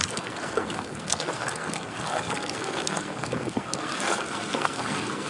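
Small waves lapping and splashing against a plastic kayak hull, with many small irregular water clicks.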